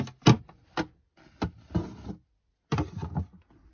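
A string of sharp knocks and clicks as the Phonetone cell signal booster's plug-in power adapter is pulled from the wall outlet and its cables are handled.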